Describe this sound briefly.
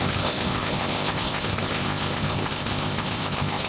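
Historic steam train running past: the steam tank locomotive and its coaches rumbling and clattering along the rails in a loud, steady noise.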